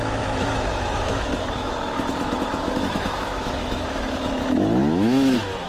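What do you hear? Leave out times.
Off-road vehicle engine running steadily on a trail.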